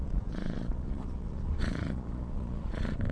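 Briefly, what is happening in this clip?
Wind buffeting the microphone outdoors, a steady low rumble.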